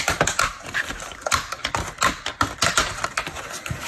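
Fingernails picking and tapping at the clear plastic shrink-wrap on a disc-bound notebook to open it: a string of sharp, irregular clicks and plastic crackles.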